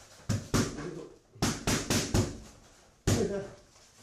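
Boxing gloves smacking focus mitts in kickboxing pad work: a quick double, then a fast run of four, then a single hard strike near the end.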